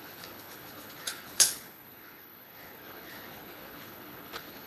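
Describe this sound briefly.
Sharp snipping clicks of raw chicken being sliced against a boti's fixed curved blade.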